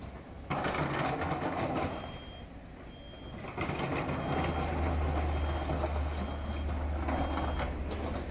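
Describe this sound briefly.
Hydraulic excavator working a bed of large crushed stone: its diesel engine runs under load while the bucket drags and spreads the rocks, which clatter and scrape. A high reversing-alarm beep sounds on and off throughout.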